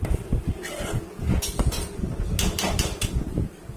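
Uneven low rumbling of a phone being handled and moved around, with a few sharp knocks and clinks in the middle, about three close together near three seconds in.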